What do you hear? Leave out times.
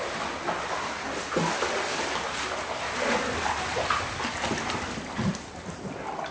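Floodwater splashing and sloshing as people wade through it, with a few faint, brief vocal sounds.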